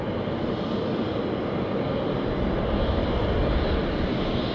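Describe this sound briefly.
Embraer E-Jet's GE CF34 turbofan engines running at taxi.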